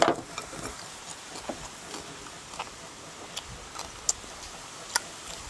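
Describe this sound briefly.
Eating sounds from a meal of crispy deep-fried giant gourami.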